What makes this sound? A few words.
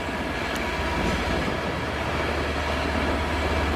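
diesel locomotive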